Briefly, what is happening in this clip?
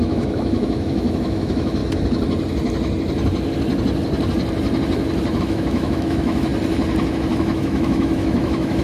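A large engine running steadily.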